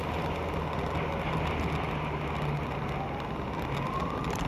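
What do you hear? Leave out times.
Road traffic heard from a moving vehicle: a steady low engine hum over wind and road noise.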